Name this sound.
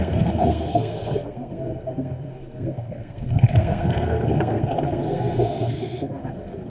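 scuba regulator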